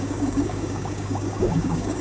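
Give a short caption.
Aquarium air bubbler gurgling in the tank water over the steady hum of its pump.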